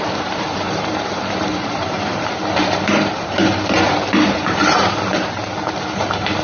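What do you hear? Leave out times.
A steel spoon stirring cooked chana dal in a metal pan, clinking and scraping against the pan in runs of quick, irregular strokes.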